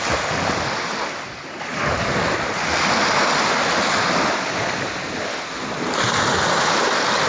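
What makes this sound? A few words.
sea waves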